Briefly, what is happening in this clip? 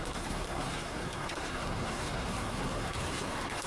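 Millet pancakes sizzling in oil on a flat griddle, with scattered clicks and scrapes of a metal spatula and press on the griddle surface.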